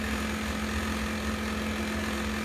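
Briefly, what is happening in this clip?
A steady, unchanging hum from a running electric motor or fan, with a low pitched tone under a faint hiss.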